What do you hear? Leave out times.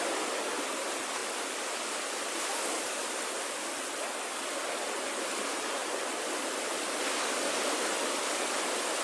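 Small waves breaking and washing up a sandy beach.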